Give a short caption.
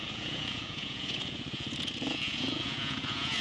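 Off-road enduro motorcycle engine running hard on a rough dirt trail, its revs rising and falling over and over, with frequent sharp knocks and clatter from the bike and the ground.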